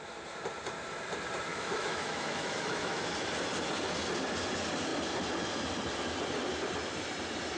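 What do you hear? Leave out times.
Freight train of container wagons hauled by a Siemens Vectron electric locomotive passing close by, the wheels rolling on the rails in a steady rumble with fine clattering.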